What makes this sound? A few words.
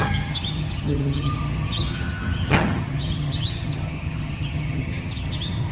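birds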